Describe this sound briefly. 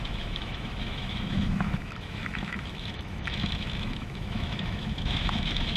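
Airflow rushing over the microphone of an action camera carried by a paraglider pilot in flight.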